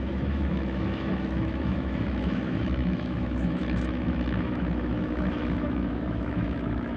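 Several light piston-engined propeller aircraft flying overhead in formation: a steady drone of engines and propellers.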